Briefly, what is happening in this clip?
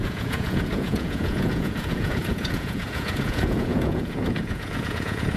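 Yanmar single-cylinder diesel engine of a walking hand tractor running steadily under load while its cage wheels and plow work a flooded rice paddy.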